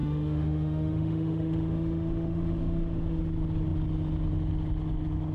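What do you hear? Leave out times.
VW 2.8 VR6 engine in a 1967 Silverline runabout running steadily with the boat on plane.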